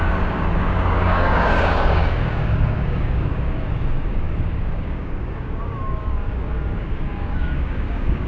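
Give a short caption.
Road traffic going by: a steady low rumble.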